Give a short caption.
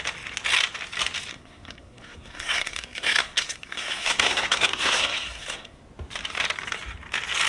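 Baking paper crinkling in repeated bursts as it is creased and pressed into a loaf pan to line it, with short pauses between handlings.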